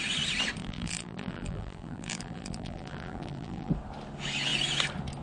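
Spinning reel clicking and rasping as a hooked fish, likely a jack crevalle, is fought from the kayak, with two short rasping bursts, one at the start and one about four seconds in. A single sharp knock comes about three and a half seconds in.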